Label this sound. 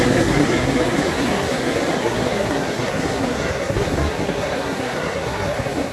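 ocean waves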